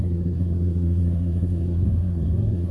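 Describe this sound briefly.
Mini skid steer engine running steadily at high throttle during a recovery pull.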